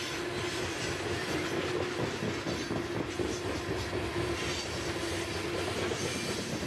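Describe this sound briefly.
Coal cars of a Union Pacific coal train rolling past: a steady rumble of steel wheels on rail, with clacks over the rail joints and a steady ringing tone from the wheels.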